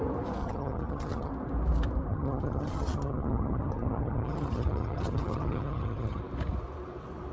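Wind buffeting the microphone in a steady low rumble, with a plastic bag rustling and crackling in short bursts.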